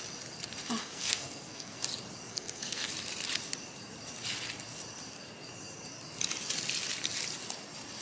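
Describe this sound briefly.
Scattered rustles and crackles of dry forest leaf litter, over a steady high-pitched insect drone.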